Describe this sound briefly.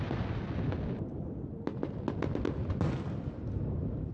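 Aerial fireworks display: a rapid series of sharp bangs from bursting shells, over a continuous crackling hiss.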